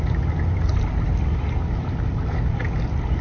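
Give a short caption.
Steady outdoor ambience at a river's edge: a low, fluctuating rumble of wind on the microphone, with river water trickling and lapping at the shore.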